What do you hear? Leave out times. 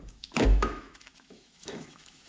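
Irregular metallic clicks, knocks and scrapes as the starter motor of a John Deere 425 is worked loose and pulled out of the engine by hand, with a heavier thump late on.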